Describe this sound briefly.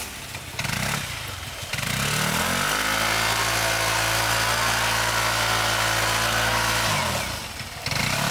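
Clicks and rattles of hands working at a scooter's wiring.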